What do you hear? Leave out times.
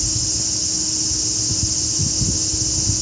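Cicadas singing in a continuous chorus: an unbroken, high-pitched shrill drone at an even level.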